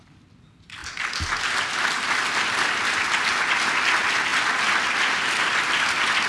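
Audience applauding. It starts suddenly about half a second in and quickly becomes a dense, steady clapping.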